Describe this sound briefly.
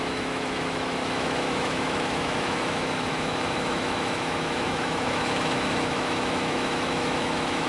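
Indy car engine running at high, steady revs, heard from the cockpit.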